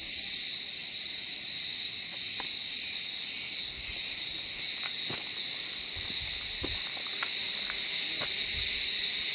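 Chorus of cicadas: a steady, dense high-pitched shrilling that holds unbroken throughout.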